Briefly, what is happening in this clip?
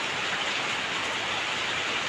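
Heavy downpour: dense, steady rain on a clay-tiled roof, with water pouring off the eaves in streams and splashing onto the wet ground below.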